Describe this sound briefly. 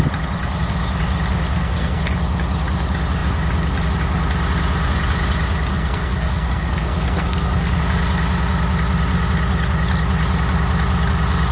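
KiwiRail DL-class diesel-electric locomotive.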